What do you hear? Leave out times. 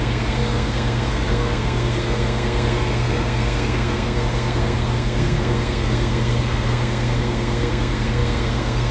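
Class 196 Civity diesel multiple unit standing with its underfloor diesel engine idling, a steady low drone with constant hum tones, heard from inside the carriage.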